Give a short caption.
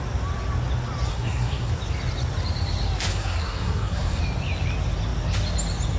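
Outdoor rural background: a steady low rumble with short bird chirps here and there and occasional sharp clicks.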